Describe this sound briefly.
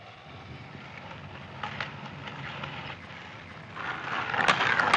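Skateboard wheels rolling on asphalt: a steady rumble that fades in and swells louder and closer.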